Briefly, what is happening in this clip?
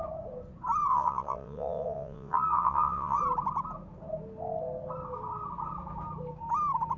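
Zebra doves (perkutut) cooing: a steady run of short, rolling, staccato coo phrases, one after another, with calls at two pitches overlapping at times.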